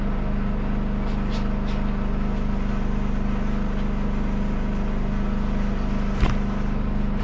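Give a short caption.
Steady machine hum, like an engine running.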